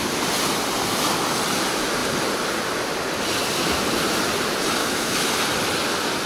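Caspian Sea surf washing steadily onto a sandy beach, mixed with wind.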